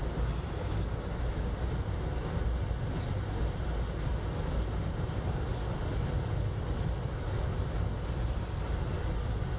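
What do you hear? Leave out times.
Subway train in motion, heard from inside the front car: a steady, loud rumble of wheels on rails that holds level throughout as the train runs from the tunnel into a station.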